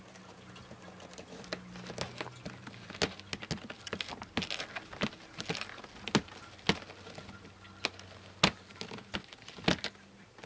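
A cat raking its claws over a rough fibre scratching mat: a quick run of scratchy strokes and sharp clicks, with the loudest strokes in the second half.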